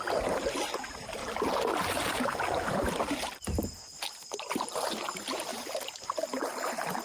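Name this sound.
kayak paddle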